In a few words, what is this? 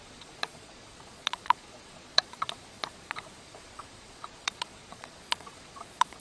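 ticks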